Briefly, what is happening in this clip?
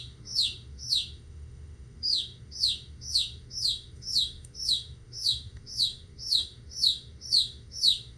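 A domestic chicken chick peeping over and over in distress while held in a constricting king snake's coils.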